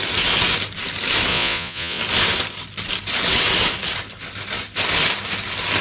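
Clear plastic roasting sleeve crinkling and rustling in repeated bursts as a piece of meat is pushed into it, with one short dull thump near the end.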